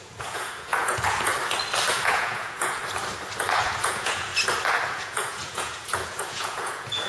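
Table tennis rally: the ball clicks off the bats and the table in quick alternation, about two to three hits a second, each echoing in a large hall. One bat is faced with Nittaku Monophonic long-pimpled rubber.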